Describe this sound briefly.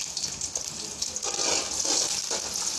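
Chopped onions sizzling as they fry in hot oil in a metal karahi, with a steady hiss.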